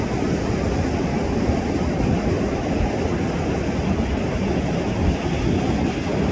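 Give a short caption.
Ocean surf rushing onto the beach, mixed with wind buffeting the microphone in a steady, low rumble.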